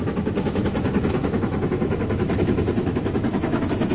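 A machine running steadily with a fast, even pulse.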